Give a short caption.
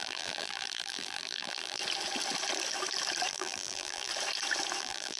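Underwater ambience recorded by a camera below the surface: a dense, steady crackle of fine clicks over a watery hiss.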